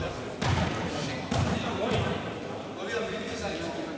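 Two sharp thumps about a second apart, then a lighter knock, each ringing briefly in the echo of a large sports hall.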